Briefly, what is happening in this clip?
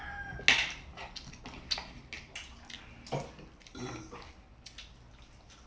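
A person eating braised pork with their fingers: wet chewing, lip smacks and mouth clicks.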